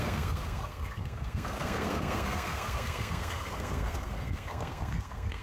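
Water splashing and churning in two surges, at the start and about two seconds in, as a dense crowd of swans, ducks and coots jostles on the water, over a steady low wind rumble on the microphone.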